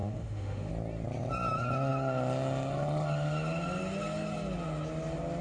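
Drag-launched cars accelerating hard away from the start line, one of them a VW Polo TDI diesel sending out black smoke, engine pitch climbing and falling through the gears. A high squeal joins about a second in.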